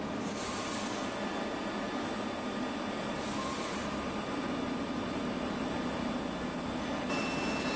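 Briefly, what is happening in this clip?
Fermat WFT 13 CNC bed milling machine running with its micro indexing milling head, tapping an M16 thread.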